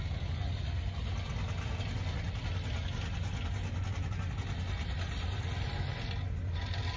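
Truck engines running steadily at idle, a continuous deep rumble.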